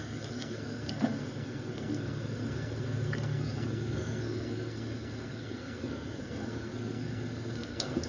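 A steady low mechanical hum, with a few light clicks.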